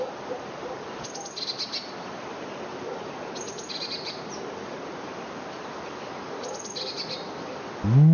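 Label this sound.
bird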